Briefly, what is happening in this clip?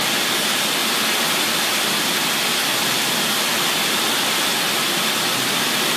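Routech Accord CNC machining centre running as its router spindle mills a wooden chair leg: a steady rush of noise with a constant high whine.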